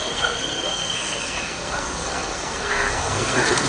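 Crows cawing a few times over outdoor background noise, with a vehicle's low engine sound coming in near the end.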